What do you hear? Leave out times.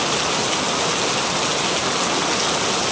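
Steady, continuous heavy rain hiss.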